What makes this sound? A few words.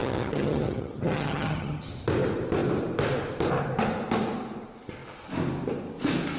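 bucket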